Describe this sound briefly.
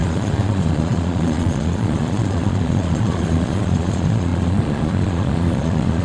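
Steady low rumble of road and engine noise inside a vehicle cruising at motorway speed.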